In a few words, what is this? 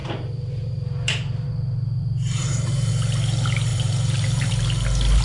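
faucet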